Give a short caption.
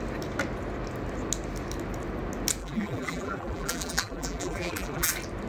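Close-up eating of raw crab: wet chewing and sucking of crab meat, with irregular sharp clicks and crackles of shell.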